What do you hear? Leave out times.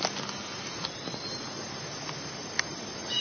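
Steady, high-pitched chorus of insects in woodland, running without a break.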